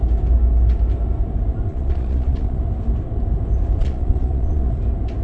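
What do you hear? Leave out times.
Passenger train running at steady speed, heard from inside the car: a constant low rumble and hum with scattered faint clicks from the wheels and track.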